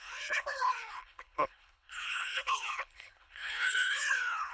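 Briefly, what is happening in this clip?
A baby crying in four loud, long wails that rise and fall in pitch, with short breaks for breath between them, upset at having its face rubbed with cream.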